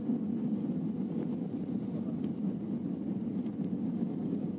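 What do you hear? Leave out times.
Airliner cabin noise on approach: a steady low rumble of jet engines and airflow heard from inside the cabin, with flaps extended.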